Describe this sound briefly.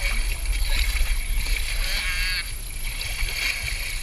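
River water splashing and sloshing as hands scoop it up and throw it over an elephant's back, over a steady low rumble.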